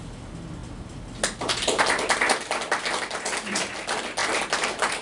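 Audience clapping, starting suddenly about one and a half seconds in after a short quiet pause and continuing as a dense patter of claps.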